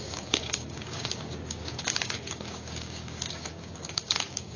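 Dry coconut palm frond leaflets rustling, with scattered sharp clicks, as they are bent and tucked by hand while being woven. The leaflets are over-dried and brittle, cracking as they are worked.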